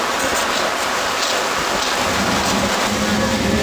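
Small boat's outboard motor running with a steady buzzing drone, setting in about halfway through over outdoor wind noise, with a few sharp clicks.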